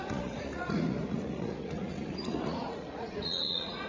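Gymnasium crowd voices with a basketball bouncing on the hardwood court, echoing in the large hall. A brief shrill tone sounds near the end.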